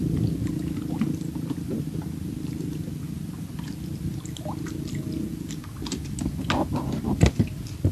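Low steady rumble of water moving around the wading angler. Near the end come sharp plastic knocks and crinkles as the floating red plastic container is handled and opened and the plastic bag inside is touched.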